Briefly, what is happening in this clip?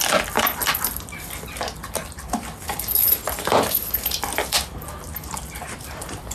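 Belgian Malinois chewing a raw beef trachea: irregular bouts of wet crunching and sharp cracks of cartilage, mixed with the clinking of its metal chain collar, with short pauses between bouts and a few louder cracks.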